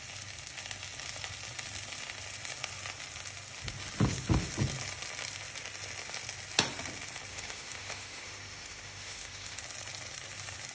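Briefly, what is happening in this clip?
Slices of common stinkhorn egg frying in butter in a stainless-steel pan, a steady high sizzle.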